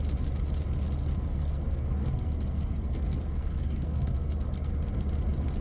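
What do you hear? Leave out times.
Steady low rumble of road and engine noise inside the cabin of a car driving along at an even speed.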